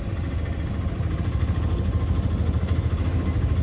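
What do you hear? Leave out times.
Auto-rickshaw engine running steadily as the three-wheeler drives along, heard from inside its open-sided passenger cabin together with road noise.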